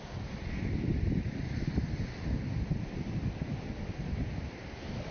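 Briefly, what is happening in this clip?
Surf breaking and washing up a sand-and-shingle beach, with wind rumbling on the microphone in gusts.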